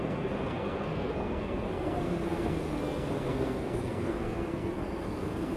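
Alaska Railroad train rolling past, a steady loud rumble with a low hum that sinks slightly in pitch over the last few seconds.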